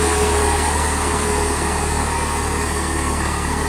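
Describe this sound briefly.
Eicher 380 tractor's diesel engine running steadily while it pulls a rotavator through a flooded, muddy field.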